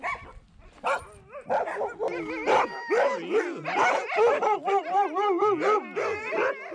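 Several chained sled dogs barking and letting out wavering, whining howls over one another, excited and eager for attention. The chorus cuts off suddenly near the end.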